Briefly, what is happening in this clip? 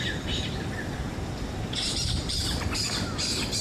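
Spotted owlets calling.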